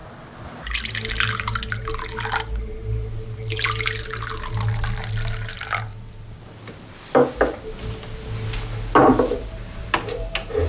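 Liquid poured in two short runs, followed by two sharp knocks on a table, the second louder, and a few lighter taps near the end, over a low steady hum.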